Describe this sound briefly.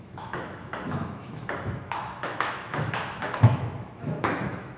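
Table tennis rally: the ball clicks quickly back and forth off the rubber paddles and the table in runs of rapid hits.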